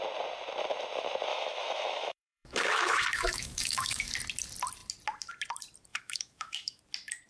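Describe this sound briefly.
A steady hiss cuts off suddenly.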